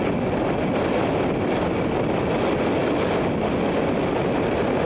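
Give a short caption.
Steady rush of wind on a helmet-mounted camera's microphone, mixed with bicycle tyres rolling on asphalt.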